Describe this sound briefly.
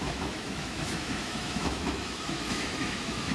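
An R46 subway train running past on elevated track.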